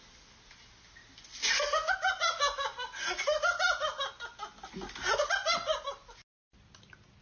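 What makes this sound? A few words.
laughter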